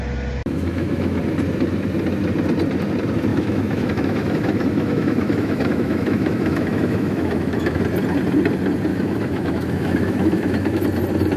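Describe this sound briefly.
Heavy diesel engines of a crawler bulldozer and a Hitachi excavator running under load.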